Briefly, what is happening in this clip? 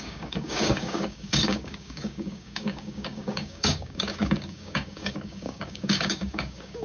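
Vintage Wilton 9300 'Bullet' bench vise being worked by hand.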